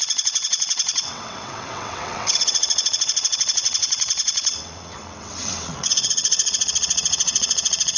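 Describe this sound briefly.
Flameback woodpecker giving its loud rattling call, a fast run of evenly repeated high notes, in three long bursts with short breaks between them.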